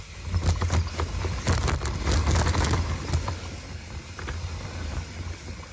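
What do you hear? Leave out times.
Mountain bike descending a dirt trail at speed.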